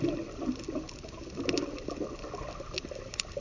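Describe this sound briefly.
Underwater coral-reef soundscape.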